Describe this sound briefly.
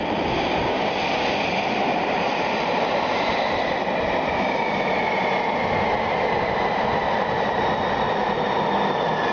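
San Diego Trolley light-rail train running into an underground station: a steady rumble of wheels on rails.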